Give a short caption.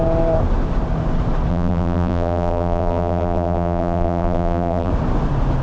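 ND Mazda MX-5 Miata's 2.0-litre four-cylinder engine and exhaust pulling hard up a grade, heard from the open cockpit over wind and road noise.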